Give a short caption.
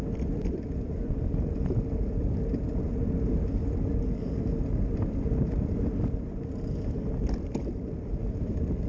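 Steady low rumble of a small vehicle on the move.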